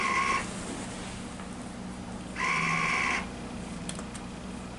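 Burette drive of a Metrohm 716 DMS Titrino exchange unit buzzing in short runs of under a second, about three seconds apart, twice and again at the very end. Each run pushes the piston forward to dose one increment of titrant during an automated titration.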